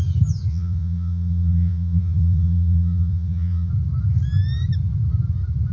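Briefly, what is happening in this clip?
A steady low rumble on an outdoor nest camera's microphone, with a few short, high bird calls.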